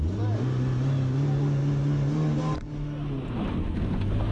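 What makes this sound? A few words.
car engine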